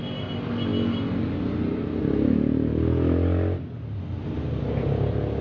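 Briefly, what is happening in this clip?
Motorcycle engine running.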